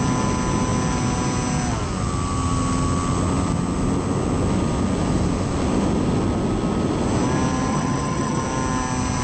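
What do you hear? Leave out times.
Bixler 2 RC plane's electric motor and pusher propeller running with a steady whine.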